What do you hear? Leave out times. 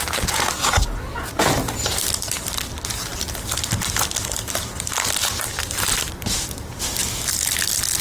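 Foil wrappers of trading card packs crinkling and rustling as they are lifted from their cardboard box and handled.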